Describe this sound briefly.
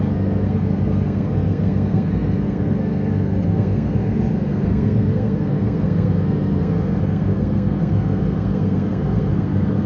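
Diesel engine of farm machinery running at a steady speed, a constant low drone that holds the same pitch throughout.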